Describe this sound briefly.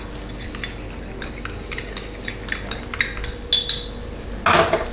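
Small metal utensils and cups clinking and tapping on a coffee bar counter: a string of light clinks, some ringing briefly.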